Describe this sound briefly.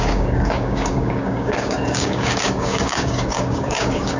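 Small hand scissors snipping again and again, with many quick, irregular cuts.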